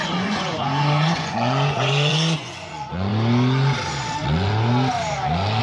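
Off-road racing buggy's engine revved hard in repeated bursts while it is driven through mud, the pitch climbing and dropping back over and over, each rev lasting about a second or less.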